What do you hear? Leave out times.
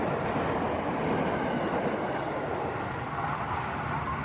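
Electric commuter train (KRL multiple unit) passing close at speed: steady wheel-on-rail rumble with some clatter.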